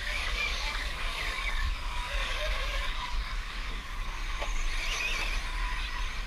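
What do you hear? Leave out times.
1/10-scale 4WD radio-controlled buggies racing on a dirt track: motors whining up and down with throttle, along with tyre noise and a few light knocks from the cars landing or hitting the track edges.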